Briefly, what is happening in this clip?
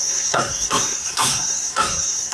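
Hammer driving nails into a wooden pole crossbar.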